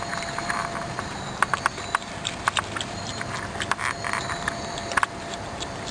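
Raccoon chewing acorns: sharp cracks and crunches of the shells between its teeth, coming at irregular intervals, with a few longer crackly bouts of chewing.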